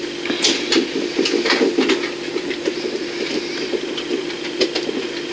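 A scatter of small, sharp clicks and taps, loudest about half a second in and again near the end, over a steady low hum.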